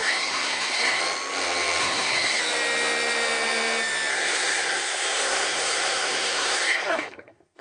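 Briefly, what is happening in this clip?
Milwaukee M18 FUEL cordless rear-handle circular saw running and cutting through a board.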